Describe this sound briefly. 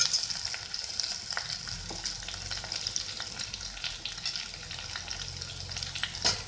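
Boiled bitter gourd slices sizzling in hot oil with onions in a stainless steel pot as they are stirred with a steel spoon.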